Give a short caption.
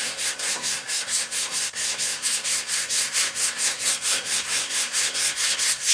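Sandpaper on a hand sanding block scrubbing over a primed sheet-metal VW Beetle fender in quick, even back-and-forth strokes. The block sands the black primer off the hammered area, so that high spots show as bare patches.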